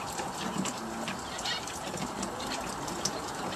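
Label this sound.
songbird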